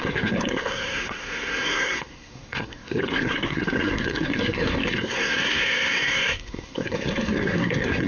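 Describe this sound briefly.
A scuba diver breathing through a regulator underwater.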